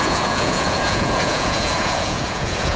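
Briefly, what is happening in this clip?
Jet airliner's twin engines at close range.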